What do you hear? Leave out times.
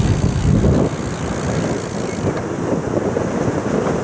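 Wind buffeting the microphone of a camera on a moving bicycle.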